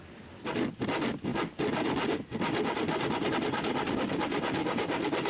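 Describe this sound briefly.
A pencil marks a faint line on a pine board.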